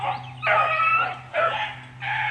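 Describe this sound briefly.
Beagles baying on a rabbit's trail: a steady run of drawn-out, pitched cries from several hounds at different pitches, overlapping, with short pauses between bursts.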